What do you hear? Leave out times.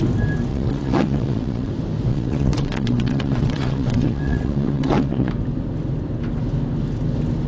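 Car interior noise while driving on a wet road in the rain: a steady low rumble of engine and tyres with rain on the windscreen and roof.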